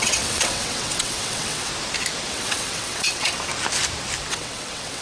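A spanner tightening the axle nuts of an electric-bike front hub motor: scattered short metallic clicks and ticks, with two close together about three seconds in.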